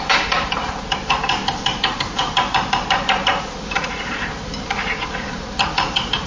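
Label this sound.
spoon stirring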